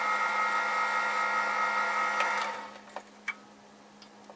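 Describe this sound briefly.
Wood lathe running.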